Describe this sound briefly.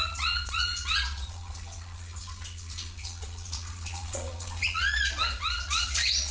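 Baby macaque giving short, high squeaking cries in quick groups of several calls, again and again while being bathed.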